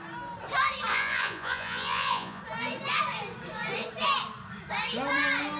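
Children shouting and squealing excitedly, high voices overlapping in short bursts.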